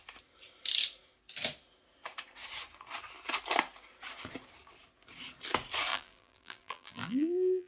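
Small scissors cutting through the thick cardboard backing of a toy blister-pack card in a series of separate snips and crunches, with the card tearing. Near the end comes a short rising vocal sound.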